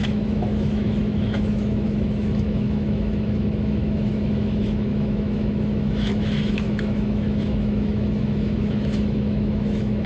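A steady electrical hum with one constant low tone over a soft rushing noise, with a few faint clicks and taps.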